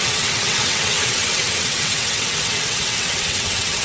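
Steady hiss of water spraying from the sprinklers of a center-pivot irrigation system.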